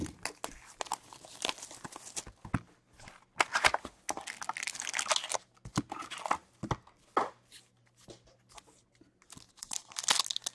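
Rustling and crinkling of a cardboard hockey-card box being opened and its packs handled, then a card pack's wrapper torn open, the loudest tearing near the end.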